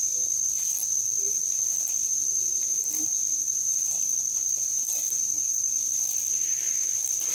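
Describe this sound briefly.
Steady high-pitched drone of insects chirring, with a tortoise cropping and chewing grass and chayote over it.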